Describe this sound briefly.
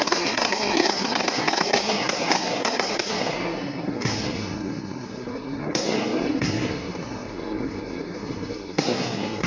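Fireworks display.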